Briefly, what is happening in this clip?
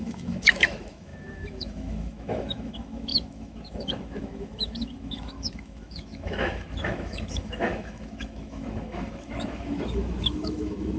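Young wild chickens clucking and giving short high calls while pecking rice from a hand, with scattered sharp clicks of beaks on grain and pavement.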